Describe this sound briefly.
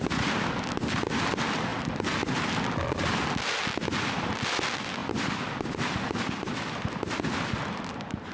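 Professional fireworks display.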